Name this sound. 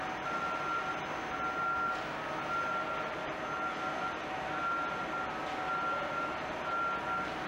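reversing alarm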